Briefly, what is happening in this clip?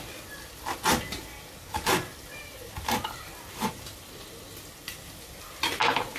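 Kitchen knife chopping herbs on a wooden cutting board.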